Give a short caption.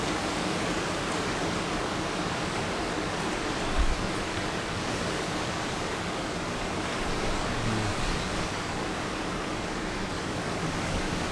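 A steady din of strong blizzard wind blowing around the wooden shelter.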